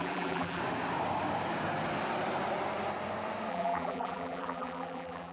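Big-rig diesel tanker truck launching off the drag-strip start line at full throttle. Its engine and exhaust are loud at first, then fade over the last couple of seconds as it pulls away down the track.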